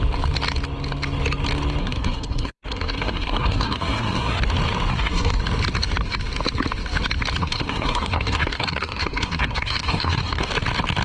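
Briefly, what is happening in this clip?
A small wooden boat's engine running steadily as the boat drives through rough, stormy sea, under a heavy rush of wind and water noise.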